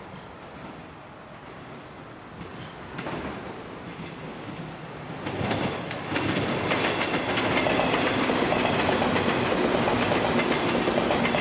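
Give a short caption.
Electric multiple unit (Okayama depot set B16) approaching and passing close by, its wheels clattering rhythmically over the rail joints.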